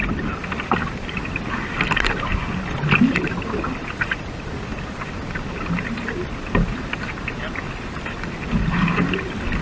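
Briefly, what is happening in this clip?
Paddles of a two-person racing canoe dipping and pulling through river water.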